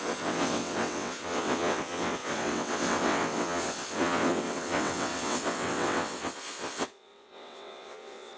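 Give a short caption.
Stick (arc) welding thin steel with a 1.6 mm rod on an inverter arc welder.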